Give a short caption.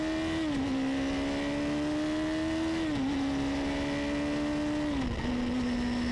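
2006 Yamaha FZ1N's 20-valve, 998 cc inline-four engine from the saddle.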